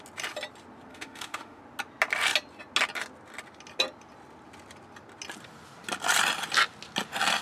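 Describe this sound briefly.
A long-handled hooked metal scraper dragged along the joint between a stucco foundation wall and concrete pavers, scraping out gritty dirt and debris in irregular strokes.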